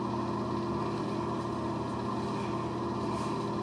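Steady low mechanical hum with several steady tones in it.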